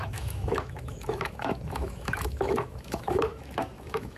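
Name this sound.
pestle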